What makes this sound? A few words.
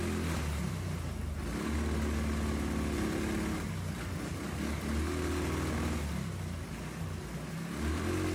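buggy engine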